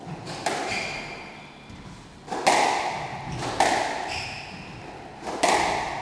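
Squash ball struck back and forth in a rally: four sharp racket-and-wall hits, one to two seconds apart, each ringing in the enclosed court. A short high squeak comes near the end.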